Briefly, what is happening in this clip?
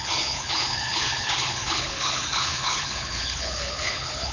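Electric motors and gears of a remote-controlled toy excavator whirring as it swings and works its arm, the motor whine sliding up and down in pitch over a low hum.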